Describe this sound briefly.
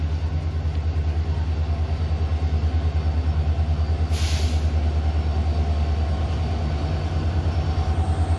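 WDP4D diesel-electric locomotive's EMD 16-cylinder two-stroke engine throbbing steadily as the locomotive rolls in and stops right alongside.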